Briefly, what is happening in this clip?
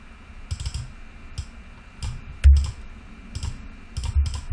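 Computer keyboard keystrokes and mouse clicks, irregular and spaced apart.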